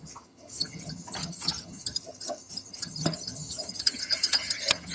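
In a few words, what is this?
pencil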